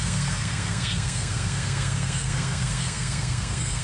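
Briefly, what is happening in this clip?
Steady low rumble of outdoor background noise, with a few faint short high chirps now and then.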